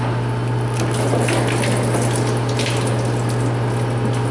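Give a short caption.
Engine coolant trickling and dripping out of the disconnected cooling system.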